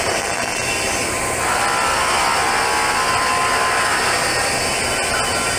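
TIG welding arc burning on a pipe weld joint: a steady hiss that grows a little louder about two seconds in.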